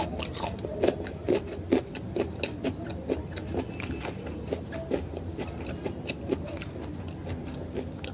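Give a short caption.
Close-up mouth sounds of eating: chewing and biting food, stuffed paratha among it, with many short wet clicks and smacks.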